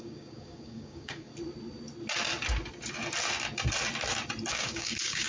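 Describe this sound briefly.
Small Canel's chewing gum tablets clicking against each other and sliding over a wooden table as a hand gathers them into a pile: a couple of single faint clicks.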